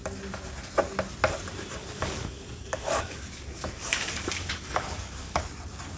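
Chalk writing on a blackboard: short taps and scratchy strokes as letters are formed, over a faint steady low hum.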